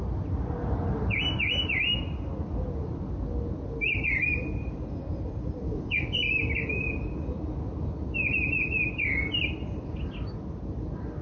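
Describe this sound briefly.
A bird chirping.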